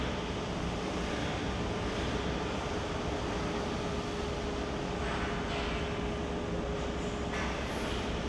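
Steady machinery drone with a constant hum running through it, unbroken and even in level.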